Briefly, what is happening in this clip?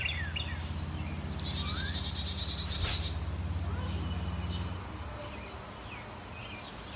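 Songbirds singing in the yard.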